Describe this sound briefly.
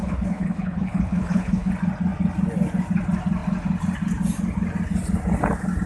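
A boat engine running steadily with a fast, even pulse, with a few short knocks now and then.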